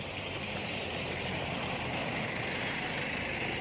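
A motor vehicle approaching on the road, its engine and tyre noise growing steadily louder.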